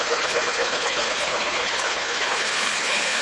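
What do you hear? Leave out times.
Lionel O gauge model passenger train running on three-rail track, a steady rushing rattle of wheels on rails.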